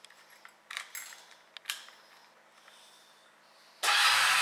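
A few light clicks as the ignition key and switches of a 2004 Honda Nighthawk CB250 are worked. About four seconds in, its air-cooled parallel-twin engine starts and runs loudly.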